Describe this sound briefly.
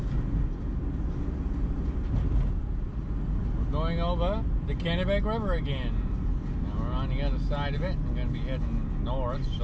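Steady low rumble of a car's engine and tyres heard from inside the cabin while driving.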